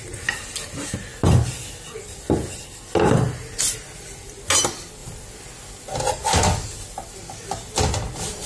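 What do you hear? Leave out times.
Wooden rolling pin knocking and rolling over dough on a tiled countertop.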